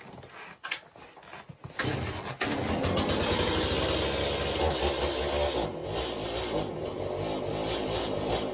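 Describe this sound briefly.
Irregular knocks and shuffling of boots and boards.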